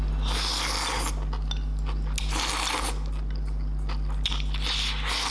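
A person slurping spicy instant noodles off chopsticks: three long, hissing slurps about two seconds apart.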